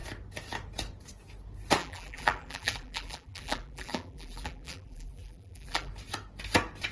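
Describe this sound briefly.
A deck of tarot cards being shuffled by hand.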